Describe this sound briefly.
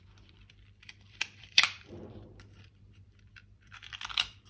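Slime-making handling noises.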